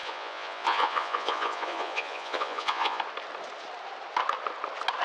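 Frontenis rally: the rubber ball struck by racquets and hitting the fronton wall, a series of sharp cracks a second or two apart.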